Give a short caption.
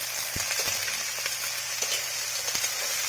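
Fiddler crabs frying in hot oil in a wok.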